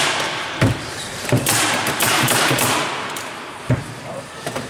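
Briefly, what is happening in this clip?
Spotnail X1C1008 pneumatic cabinet assembly tool driving small corrugated fasteners into a cabinet joint: three sharp knocks.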